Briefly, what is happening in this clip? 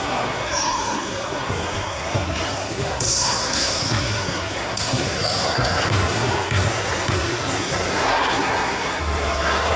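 Basketball being bounced on a hardwood court during live play, with sneakers squeaking and players' voices, echoing in a large gym.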